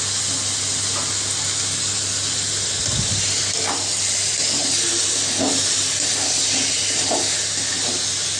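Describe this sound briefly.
Raw chicken pieces frying in hot masala in a kadai.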